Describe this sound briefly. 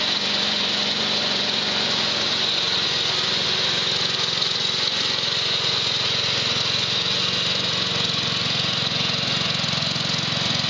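Wheel Horse lawn tractor's 6 HP Tecumseh H-60 single-cylinder engine running steadily while driving a 32-inch snowthrower through shallow snow.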